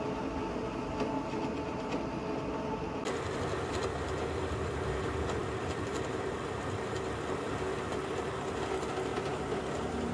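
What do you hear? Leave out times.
A bench drill press runs, its bit drilling into a spring-steel knife blank, a steady mechanical drone.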